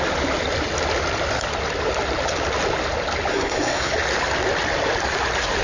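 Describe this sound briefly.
Shallow stream running over stones: a steady rushing babble of water.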